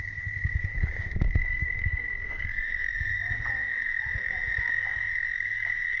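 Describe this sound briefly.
Animal calls over the title cards.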